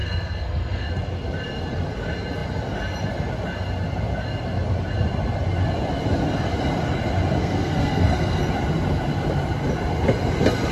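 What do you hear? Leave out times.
MBTA commuter rail train passing a station platform.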